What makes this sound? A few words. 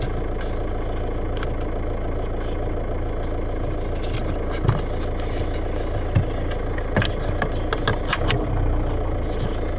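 car engine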